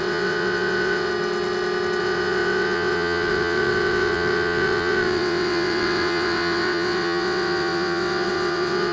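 Blade 200QX quadcopter's four brushless motors and propellers in flight, a steady multi-tone whine heard up close from its onboard camera. The pitch drops slightly about five seconds in.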